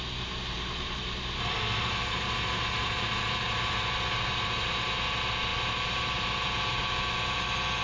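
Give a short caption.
TOS WHN 13 CNC horizontal boring mill running and machining a steel workpiece: a steady low hum with a whine of several steady tones on top.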